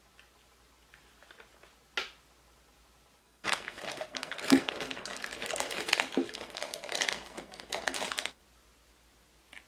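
Thin plastic piping bag crinkling for about five seconds, starting about three and a half seconds in, as it is opened out and folded over the rim of a glass mug. Before that come a few small clicks and one sharp tap while a piping tip is fitted into the bag.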